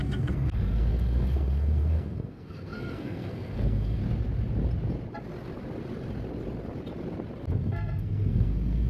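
Riding in an open-sided jeepney: engine and road noise with heavy wind buffeting on the microphone that comes and goes in long gusts, and a short vehicle horn toot about seven and a half seconds in.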